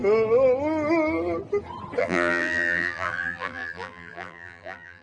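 A person laughing hard: a long wavering laugh, then a run of short rising bursts that fade near the end.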